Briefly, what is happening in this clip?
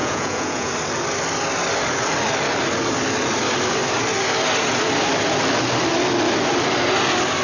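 IMCA Modified dirt-track race car engines running on the track, a loud, steady drone.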